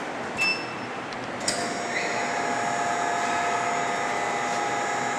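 High-frequency induction welding machine running with a steady hiss and whine of several steady pitches. A short blip comes a little over half a second in, and a sharp click about one and a half seconds in, after which the whine settles in steadily.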